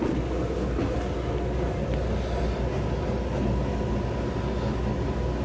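Northern Lights marine diesel generator running steadily, a low, even hum heard through the boat from inside the cabin. A couple of light knocks sound near the start.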